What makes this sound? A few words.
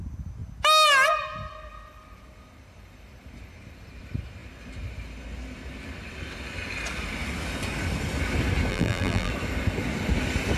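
train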